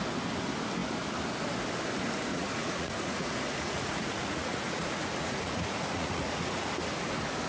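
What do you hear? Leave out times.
Steady rush of heavy rain and floodwater pouring down a street, with a few sharp taps now and then.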